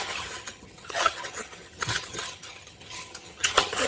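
Inflated latex modelling balloon being handled and rubbed between the fingers: scattered soft rubbery rubbing sounds, a few louder ones near the end.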